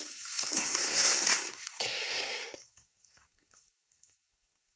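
Rustling, crunching handling noise close to the microphone as the camera and saw are held and shifted. It cuts off suddenly about three seconds in, leaving only a few faint ticks.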